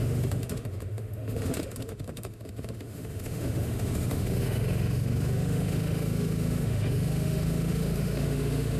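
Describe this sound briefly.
Golf cart motor running as the cart drives along a trail, its pitch rising as it picks up speed and dipping briefly a few times as it eases off.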